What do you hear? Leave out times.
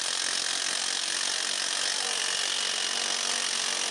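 Handheld power wrench running continuously with a socket on a long extension, spinning a bolt on a car's front lower control arm.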